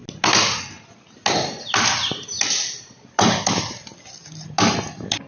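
Sharp chopping blows into a dry, dead coconut palm trunk, roughly one a second, several of them followed quickly by a second strike, each fading briefly after the hit.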